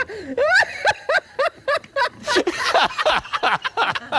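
A man laughing in rapid, short bursts, some of them high-pitched.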